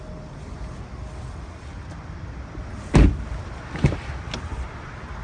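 The door of a 2015 Chevy Tahoe is shut with one loud slam a little past halfway, followed by two lighter knocks about a second later, like a second door's latch being worked.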